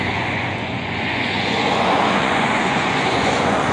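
Steady rumble of vehicle traffic, with a low continuous hum under it.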